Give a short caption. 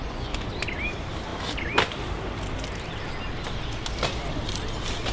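Dry twigs and brush snapping in several scattered sharp cracks, with birds chirping.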